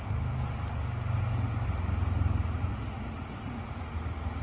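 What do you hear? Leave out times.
Shallow river running over rocks, with gusts of wind rumbling on the microphone.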